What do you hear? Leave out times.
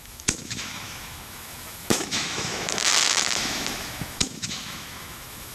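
Consumer aerial fireworks going off.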